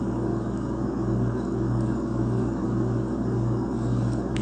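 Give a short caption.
A steady low electrical hum.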